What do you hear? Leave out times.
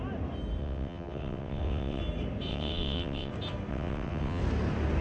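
Busy roadside street noise: a crowd talking over passing traffic, with car horns honking.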